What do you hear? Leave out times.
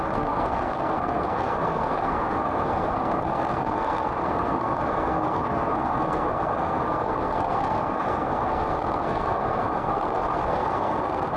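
Vehicle travelling at a steady speed: a loud, constant drone of running and road noise that does not change.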